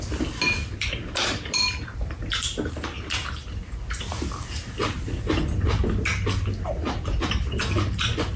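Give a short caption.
Mealtime tableware sounds: chopsticks and spoons clicking and scraping against ceramic bowls and a pan, with a few ringing clinks.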